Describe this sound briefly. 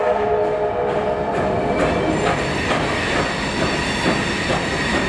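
A train running past with a steady clatter of wheels clicking over rail joints.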